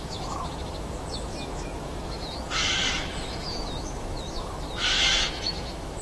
open field between Berlin Buch, Panketal and Hobrechtsfelde. The areas around were used as disposal for Berlin's wastewaster over decades.
(Sony PCM D50)